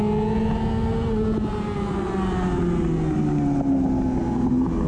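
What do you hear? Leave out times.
1999 Yamaha YZF-R6's 600 cc inline-four race engine at racing speed, heard from on board. Its pitch climbs and drops back several times as it is shifted through the gears and slides down under deceleration into corners. A steady rush of wind runs underneath.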